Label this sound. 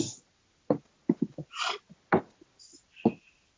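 knocks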